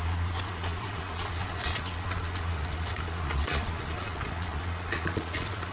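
Handling noise from a plastic robot vacuum and its plastic wrap as it is turned over and set into its cardboard box. A few sharp clicks and knocks come over a steady low hum: one about one and a half seconds in, the loudest a little past halfway, and a cluster of softer ones near the end.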